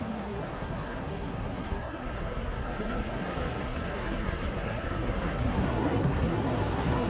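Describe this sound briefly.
Surf breaking and washing over a low rocky reef shelf at the waterline, a steady rushing that swells and eases with each wave.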